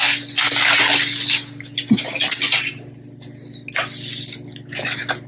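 Aluminium foil crinkling as it is handled and folded back, in several rustling bursts over the first three seconds, then two shorter crinkles about four and five seconds in.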